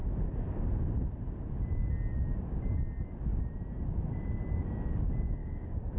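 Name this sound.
variometer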